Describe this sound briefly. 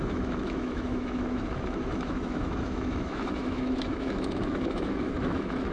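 Bafang BBSHD mid-drive e-bike motor humming at a steady pitch under throttle while riding, over the rumble of tyres on a dirt road and wind on the microphone.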